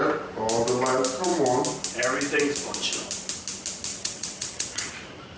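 Gas range spark igniter clicking rapidly and evenly, about seven clicks a second, as the burners are lit; it starts about half a second in and stops near the end.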